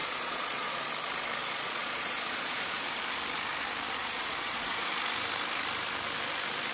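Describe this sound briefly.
Electric jigsaw fitted with a long straight cloth-cutter knife blade, its motor running steadily without a break as the blade saws through a block of foam.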